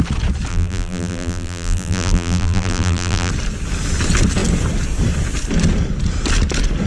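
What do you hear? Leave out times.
Mountain bike riding fast down a dirt forest trail: steady wind rumble on the camera's microphone with tyre noise on dirt, and frequent sharp knocks and rattles as the bike hits roots, bumps and boardwalk planks.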